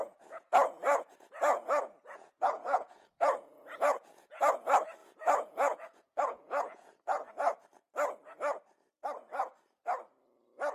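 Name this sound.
dog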